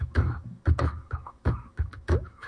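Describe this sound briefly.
Layered a cappella track playing back: beatboxed percussion clicks over a low bass line keep a steady beat throughout.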